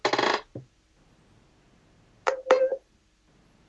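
Call audio breaking up on a poor connection: a few short, clipped fragments with a metallic ringing tone, early on and again about two and a half seconds in, cut off abruptly into dead silence.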